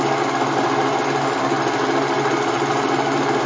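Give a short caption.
Cine film projector running steadily.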